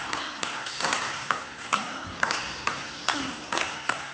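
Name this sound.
table tennis ball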